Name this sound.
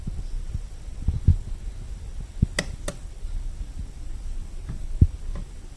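button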